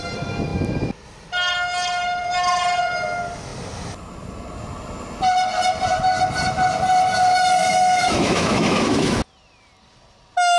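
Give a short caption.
Italian electric trains sounding two-tone horns while running through a station.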